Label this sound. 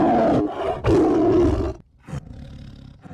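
tiger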